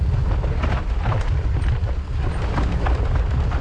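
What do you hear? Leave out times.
Mountain bike ridden fast down a rough, rocky enduro trail: a continuous clatter of tyres, frame and chain knocking and rattling over rocks and roots, over a heavy low rumble of wind and jolting on the camera's microphone.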